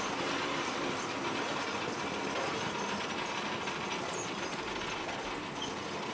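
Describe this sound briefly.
Weighted pulling sled dragged over the dirt track by a team of draft horses.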